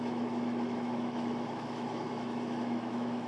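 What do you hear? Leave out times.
Kalamazoo horizontal metal-cutting bandsaw running steadily, its blade cutting through a clamped metal bracket piece at an angle, with a steady motor hum.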